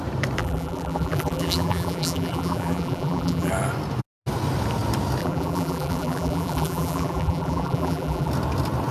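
Road noise inside a moving car's cabin: a steady low rumble of tyres and engine. It drops out briefly about halfway through, then cuts off suddenly to silence near the end.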